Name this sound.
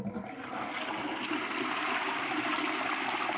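toilet flush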